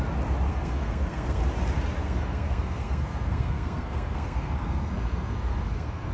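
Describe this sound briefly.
Steady city traffic noise: a low, even rumble of road traffic with no single vehicle standing out.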